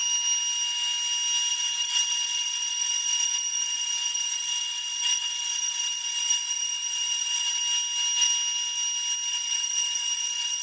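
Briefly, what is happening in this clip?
CNC router spindle running with a steady, high-pitched whine of several held tones over a hiss as the bit cuts a circle into fibreboard.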